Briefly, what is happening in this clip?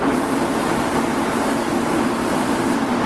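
Kita-Osaka Kyuko 8000-series subway train coming to a stop at an underground platform.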